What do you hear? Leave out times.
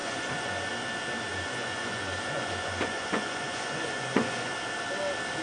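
Steady hiss with a few faint steady tones, broken by about six sharp clicks.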